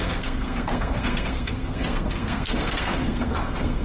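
Papers being shuffled and handled, with a few sharp crinkles about two and a half seconds in, over a low steady room hum.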